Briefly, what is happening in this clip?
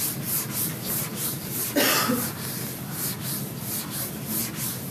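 Whiteboard eraser rubbing back and forth across the board in quick, repeated strokes, wiping it clean.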